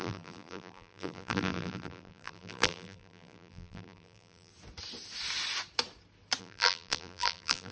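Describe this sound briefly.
Slime being squeezed and worked by hand, making irregular squelching and crackling noises.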